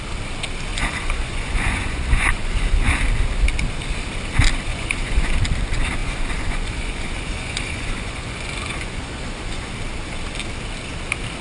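Steady low rumble and water wash of a sportfishing boat moving slowly during a fish fight, with two sharp knocks about two and four seconds in.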